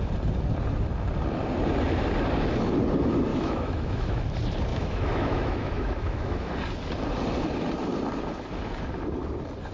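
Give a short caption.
A snowboard sliding and scraping over groomed snow, with wind buffeting the microphone as a heavy low rumble.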